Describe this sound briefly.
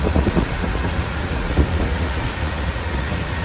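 Tractor running steadily as it drives along, with frequent knocks and rattles over the engine noise.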